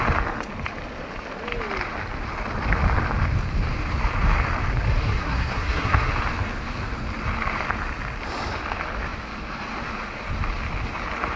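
Mountain bike rolling along a dirt trail: tyre noise on the packed dirt and gravel, with a few light knocks from the bike, under heavy wind buffeting on the microphone.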